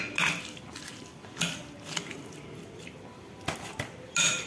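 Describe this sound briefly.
A spoon clinking and scraping against a bowl as a chopped filling is stirred and scooped.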